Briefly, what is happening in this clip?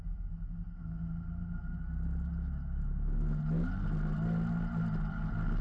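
Off-road buggy engine running while driving a dirt track, revving up and easing back several times.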